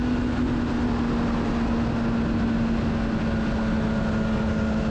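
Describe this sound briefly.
Sport motorcycle cruising at steady freeway speed. A continuous engine hum drifts slowly in pitch under a loud, even rush of wind and road noise on the microphone.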